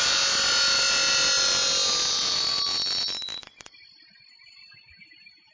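Circular saw blade of an aluminium profile machining centre cutting through an aluminium profile: a loud, high screeching hiss with ringing tones. It cuts off abruptly about three and a half seconds in, leaving a much quieter steady high whine.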